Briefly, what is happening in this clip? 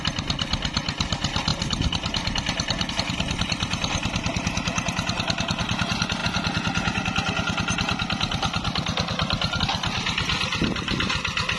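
Single-cylinder diesel engine of a two-wheel hand tractor running steadily with an even, rapid chugging beat while its cage wheels work through a flooded rice paddy.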